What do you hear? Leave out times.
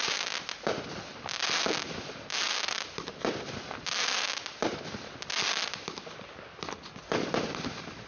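238-shot compound consumer fireworks cake (1.4G) firing: a rapid string of sharp cracks and bangs from shots launching and bursting.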